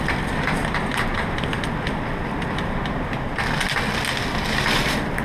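Footsteps crunching through dry leaves and twigs, with scattered sharp snaps at irregular moments.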